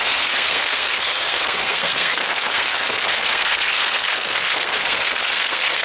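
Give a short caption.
Wind and road noise on the microphone of a camera mounted on a moving bicycle.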